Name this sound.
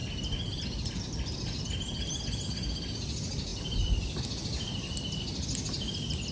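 chirping animal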